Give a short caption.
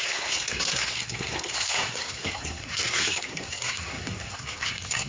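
Water lapping and splashing against the side of a small wooden outrigger boat, with a few short sharp noises.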